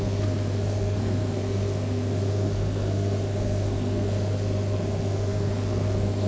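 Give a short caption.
Aquarium pump humming steadily: a low, even mains hum with a faint hiss over it.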